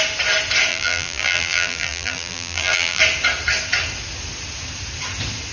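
Aluminium window profiles being handled by hand: a run of light, irregular metallic clinks and scrapes for about four seconds, then quieter.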